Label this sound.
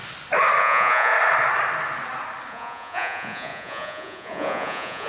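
dog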